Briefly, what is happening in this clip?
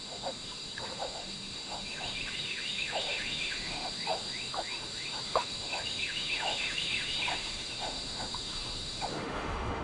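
Swamp chorus.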